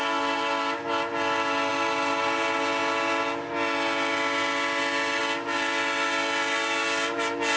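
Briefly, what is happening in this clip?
Diesel locomotive's multi-chime air horn blowing the grade-crossing signal.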